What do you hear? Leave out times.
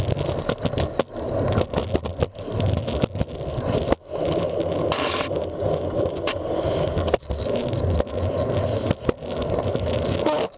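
Skateboard wheels rolling on concrete, picked up through a camera mounted on the underside of the deck. A steady rolling rumble runs throughout, broken by frequent sharp clacks as the wheels cross seams and cracks in the pavement.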